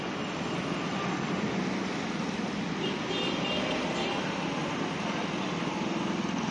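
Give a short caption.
Busy city street traffic: a steady mix of engines.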